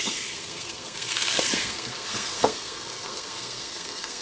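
Tomahawk ribeye steak sizzling as it sears in a very hot wood-fired pizza oven. The hiss swells about a second in, then settles, with a few faint clicks.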